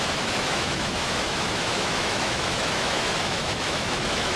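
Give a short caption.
Floodwater pouring over a weir and churning below it.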